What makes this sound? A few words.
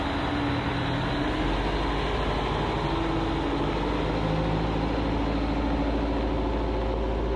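truck engine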